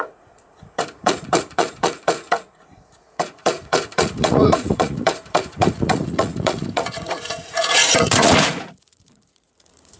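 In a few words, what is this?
hammer and chisel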